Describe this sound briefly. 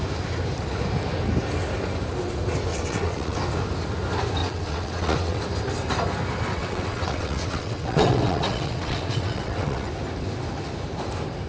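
Freight train passing.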